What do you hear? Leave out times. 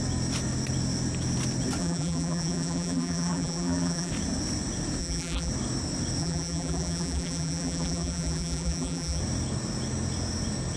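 Steady night chorus of insects, a continuous high-pitched trilling over a low steady hum.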